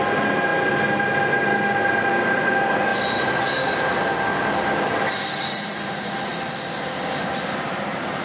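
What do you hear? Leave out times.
Passenger train moving past close by and pulling away.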